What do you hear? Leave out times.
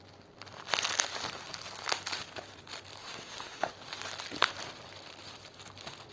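Plastic bubble-wrap packaging crinkling and rustling as it is handled and unwrapped, with irregular sharp crackles that come in louder clusters now and then.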